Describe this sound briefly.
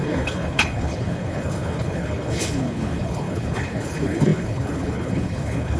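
Busy buffet dining-room din: steady background crowd chatter with clinks of dishes, pans and cutlery.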